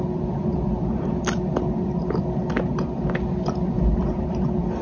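A person chewing food close to the microphone, quietly, with faint scattered mouth clicks.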